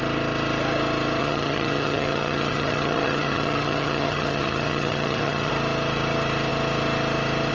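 Subaru EX17 6-horsepower single-cylinder air-cooled engine on a hydraulic log splitter running steadily at working speed, just after being pull-started.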